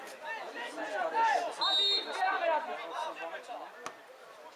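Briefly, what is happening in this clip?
Scattered shouts and chatter of footballers and spectators around the pitch, mostly distant and unclear.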